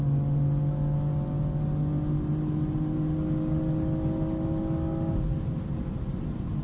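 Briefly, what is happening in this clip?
BMW M4 Competition's twin-turbo inline-six at full-throttle acceleration, heard from inside the cabin.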